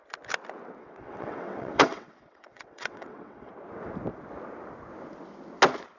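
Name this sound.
rifle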